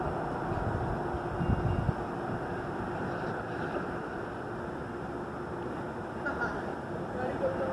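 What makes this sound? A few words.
wind noise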